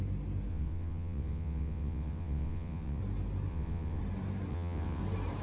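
Steady low engine drone of road traffic, with a double-decker bus drawing near and passing close by near the end, its engine and tyre noise swelling.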